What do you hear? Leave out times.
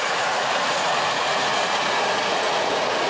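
Freight train of open coal wagons hauled by an ET22 electric locomotive rolling past close by: loud, steady noise of steel wheels running on the rails as the wagons go by.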